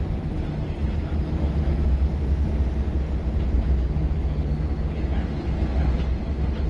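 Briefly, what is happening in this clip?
Scania L94UB single-deck bus heard from inside the saloon while under way: a steady low engine drone and road noise with small rattles from the fittings. A faint high whine rises and falls through the run.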